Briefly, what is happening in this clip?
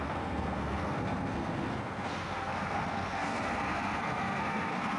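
Leyland National single-deck buses with Leyland 510 turbocharged engines driving past one after another. The first one's engine rumbles as it passes close by.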